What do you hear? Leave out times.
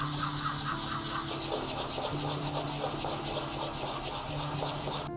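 End grain of an octagonal walnut block being sanded by hand on a sheet of sandpaper laid flat on a workbench, in quick, even back-and-forth strokes.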